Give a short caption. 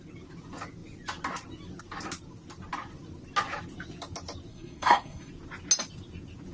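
Metal kitchen utensils and a pot lid clinking and knocking against an aluminium cooking pot and a frying pan: scattered light clinks.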